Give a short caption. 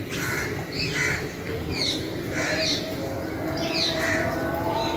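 Birds calling outdoors.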